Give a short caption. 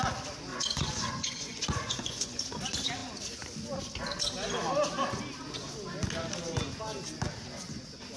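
Basketball bouncing and being dribbled on a hard court during a game: repeated sharp bounces throughout, with players' voices calling out.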